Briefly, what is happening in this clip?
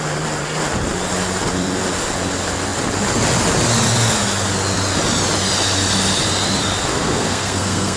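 Electric motor and propeller of an FT Storch RC plane running at low throttle, a steady hum over rushing wind.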